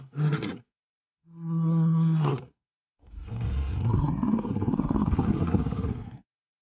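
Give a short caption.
A string of short growling roars.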